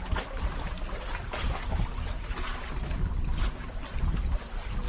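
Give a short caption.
Shallow seawater splashing and trickling as someone wades through it along a rocky shore, with small irregular splashes throughout.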